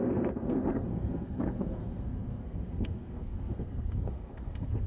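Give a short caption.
A motor vehicle's engine running steadily under wind noise.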